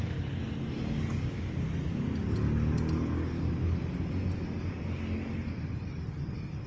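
Car engine idling steadily, with a few light clicks of parts being handled.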